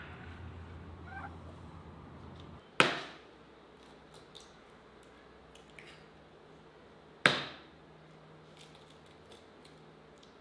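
Two sharp knocks, about four and a half seconds apart, each ringing out briefly, over a faint steady background.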